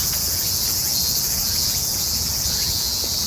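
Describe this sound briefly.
Steady, high-pitched chorus of insects singing in the vegetation, unbroken throughout.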